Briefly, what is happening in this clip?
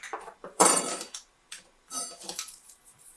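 Knife cutting into the crisp, dry crust of a baked choux pastry puff: scattered small crackles and scrapes.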